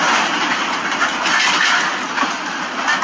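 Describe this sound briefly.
A home and its contents rattling and knocking under strong earthquake shaking.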